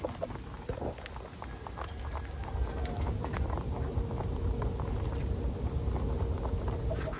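Rabbits feeding: small irregular clicks and rustles of chewing and shuffling over a steady low rumble.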